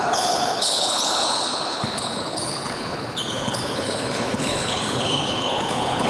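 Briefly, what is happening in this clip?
Basketball game on an indoor hardwood-style court: the ball bouncing, with many short high squeaks from sneakers on the floor and players' voices, all echoing in a large gym hall.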